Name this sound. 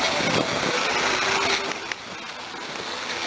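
voice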